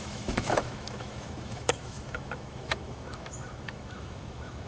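Scattered light knocks and scuffs of a person climbing into a car's seat through the open door, over a faint low outdoor hum.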